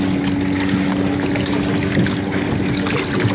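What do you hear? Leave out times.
Steady low hum of boat engines running among the fishing boats.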